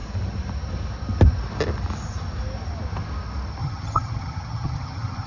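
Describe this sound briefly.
Outdoor background noise: a steady low rumble with a faint, steady high-pitched whine.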